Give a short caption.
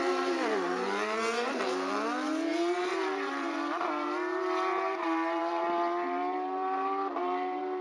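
Drag-racing sport motorcycles accelerating hard down the strip, the engine pitch climbing and dropping sharply at each upshift. This happens in two runs.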